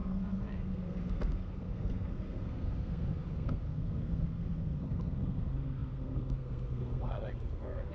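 Parasail tow boat's engine running under way, a steady low drone whose pitch slowly sinks over the few seconds.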